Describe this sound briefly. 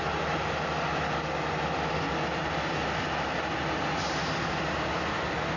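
A train running with a steady engine drone and hiss.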